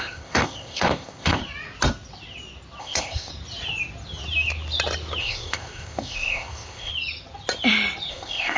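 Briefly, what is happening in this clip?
A heavy cleaver chopping into a fresh green coconut.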